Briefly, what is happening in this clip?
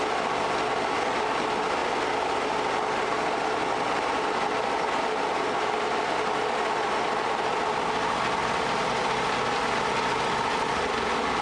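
Shaker table plant running steadily while concentrating iron-rich ore: a continuous mechanical hum and rattle from the drive machinery, with water washing across the table deck.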